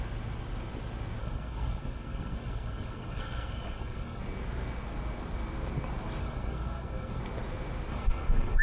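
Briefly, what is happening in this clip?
A person whistling close by: a short run of falling notes.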